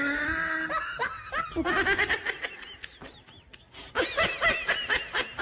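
Laughter: a drawn-out vocal sound for about a second, then runs of quick, rhythmic laughter, with the loudest run starting about three and a half seconds in.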